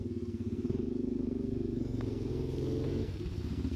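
Yamaha Grizzly 700 ATV's single-cylinder engine running in the stream crossing, held at higher revs for a couple of seconds, then dropping back about three seconds in to a slower throb.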